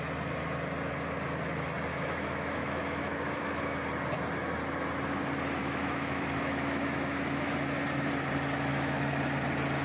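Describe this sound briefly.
Crawler bulldozer's diesel engine running steadily under load as its blade pushes soil and brush, growing gradually louder as the machine comes closer.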